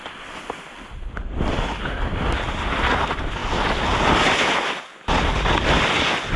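Rushing wind noise on a ski camera's microphone while skiing downhill through snow, with the skis hissing over the snow. The noise grows louder about a second in and drops out briefly near the end.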